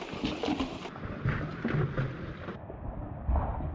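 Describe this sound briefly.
Mountain bike clattering over rocks: a run of sharp knocks and rattles from the bike and tyres striking stone.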